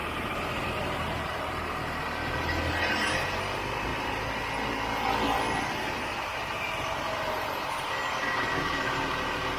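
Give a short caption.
1967 Ski-Doo Olympic snowmobile's air-cooled two-stroke engine running while the sled moves along, its pitch dipping and rising a little with the throttle.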